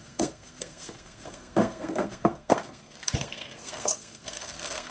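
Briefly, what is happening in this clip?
Plastic bag crinkling and styrofoam packing rustling as a new part is unpacked from a cardboard box, with a few sharp knocks of packing handled on the bench.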